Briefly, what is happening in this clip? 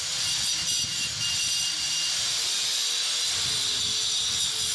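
Handheld angle grinder with a cutting disc running while it cuts a groove into a brick wall for electrical conduit: a steady motor whine that wavers slightly in pitch as the disc bites, over a loud gritty hiss of the disc grinding through brick.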